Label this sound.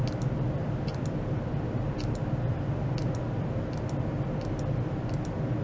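equipment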